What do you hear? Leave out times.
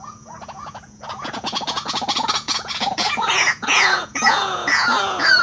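White-breasted waterhens calling.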